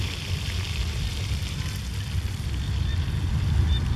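Hot oil sizzling steadily in a metal wok as small animals fry over an open wood fire, over a low rumble.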